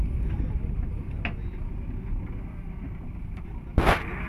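JCB 3DX backhoe loader's diesel engine running with a steady low rumble as the backhoe arm works, with one sharp knock near the end.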